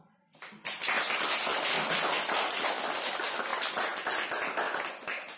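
Audience applauding, starting about half a second in and fading near the end.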